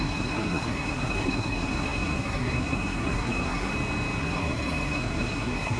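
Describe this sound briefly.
Helicopter in flight, heard from on board.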